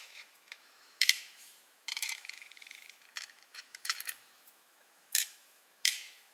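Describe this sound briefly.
Steel tweezers taking small brass key pins out of a dimple lock cylinder's plug and setting them into a plastic pin tray.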